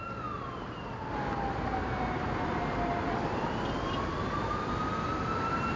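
An emergency-vehicle siren wailing, one slow fall in pitch and rise back up, then dropping away near the end, over steady city street traffic noise that fades in.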